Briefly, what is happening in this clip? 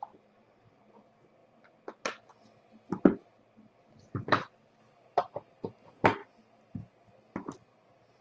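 Hands handling a small cardboard box and a stack of trading cards.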